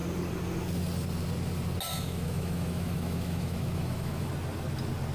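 Kitchen exhaust fan running with a steady hum, and one sharp clink about two seconds in.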